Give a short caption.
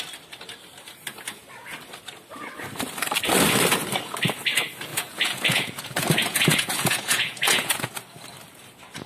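Chukar partridges in a wire-mesh pen, moving about and making short calls.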